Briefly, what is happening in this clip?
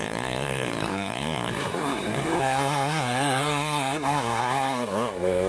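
Suzuki RM250 two-stroke dirt-bike engine revving hard under load as it climbs a steep hill.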